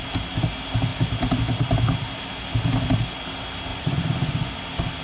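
Computer keyboard typing in several short bursts of keystrokes with brief pauses between them.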